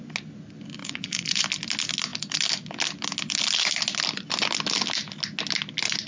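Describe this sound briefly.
Pokémon card booster packs being torn open.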